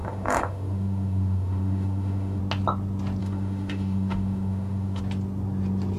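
Small clicks and scrapes of a stick stirring in a plastic mixing cup and a plastic bottle being handled, with a short sharp noise about half a second in and a louder click near 3 seconds, over a steady low hum.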